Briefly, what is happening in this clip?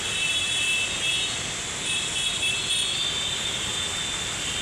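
Busy city road traffic: a steady, loud noise of passing engines and tyres, with high steady tones coming and going over it.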